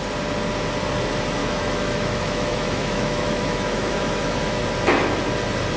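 Steady mechanical hum and hiss with faint steady tones, from the small electric motor turning the installation's acrylic cylinder. A brief knock sounds about five seconds in.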